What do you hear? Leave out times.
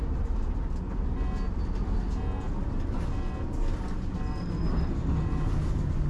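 City bus under way: steady engine and road noise, with the engine note rising and falling as the bus changes speed.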